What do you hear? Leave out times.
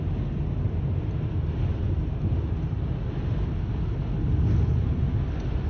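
Steady low rumble of a car at highway speed, heard from inside the cabin: road and wind noise.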